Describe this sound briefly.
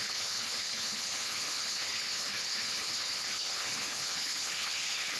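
Vegetables and sauce sizzling in a hot pan with a steady hiss of frying and steam, as soy and tomato sauce hit the hot pan and the mix is stirred with a spatula.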